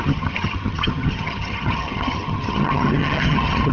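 Shallow sea surf washing and splashing around a wading angler's legs, in irregular sloshes with a bigger splash a little past three seconds in.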